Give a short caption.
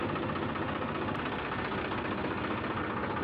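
Diesel tractor engine running steadily while the tractor is driven slowly along a muddy farm track, heard from the driver's seat.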